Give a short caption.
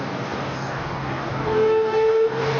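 Steady road traffic noise.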